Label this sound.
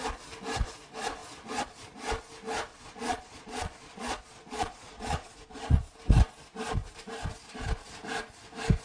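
hand saw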